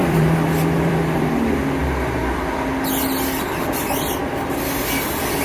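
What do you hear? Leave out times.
Class 170 Turbostar diesel multiple unit running at speed, heard from the gangway between carriages: a steady diesel engine drone over wheel-and-track rumble.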